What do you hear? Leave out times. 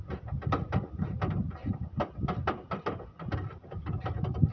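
Ratchet wrench clicking in quick, irregular runs as bolts are worked, over a low background rumble.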